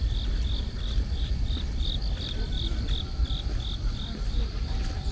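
An insect chirping in an even rhythm, about three short high chirps a second, stopping about four seconds in, over a steady low rumble.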